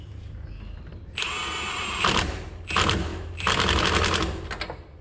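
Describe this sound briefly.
Milwaukee Fuel cordless impact tool hammering a nut tight on the stump grinder's new hydraulic cylinder, in three bursts.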